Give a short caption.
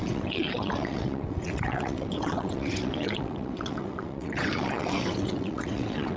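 Aqua-Bound kayak paddle stroking through a floating mat of duckweed.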